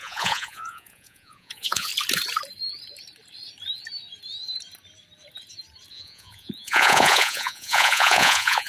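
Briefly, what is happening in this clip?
Water splashing and trickling in the bottom of a wooden boat in four short bursts, as fish are freed from a wet fishing net and flap in the water there.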